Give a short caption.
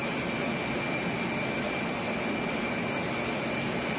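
Waldrich Siegen heavy-duty lathe running: a steady mechanical hum with a steady high whine.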